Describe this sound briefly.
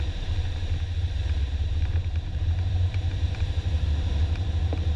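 Piper Warrior's four-cylinder Lycoming engine and propeller droning steadily inside the cabin on final approach.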